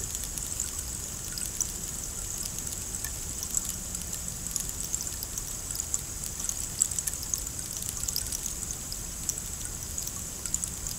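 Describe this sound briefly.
Tall bamboo rainstick standing on end, its fill trickling down inside as a faint, steady patter of many tiny ticks, like pouring rain.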